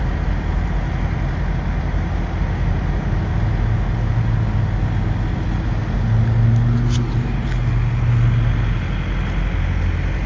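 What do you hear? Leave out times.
Steady low rumble of a heavy vehicle engine running.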